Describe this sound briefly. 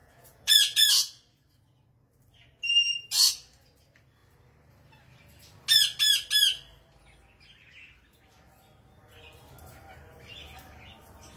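African grey parrots calling on and off: harsh squawks, some in quick runs of two or three, and a run of three short, clear whistles.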